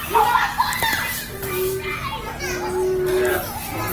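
Children's voices chattering and calling out in the background, with no clear words; one voice holds a steady note for about a second in the second half.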